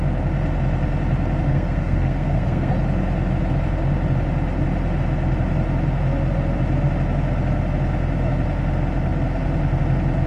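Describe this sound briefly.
Yanmar rice combine harvester's diesel engine idling steadily.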